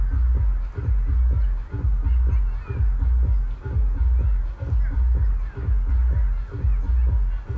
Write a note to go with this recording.
place revisited, it's disappointing, a sound system somewhere nearby is occupying the place, along with the hum of hundreds of people BBQing... (Sony PCM D50, DPA4060)